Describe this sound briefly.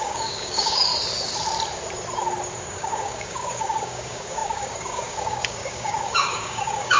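Wild bird and insect sounds.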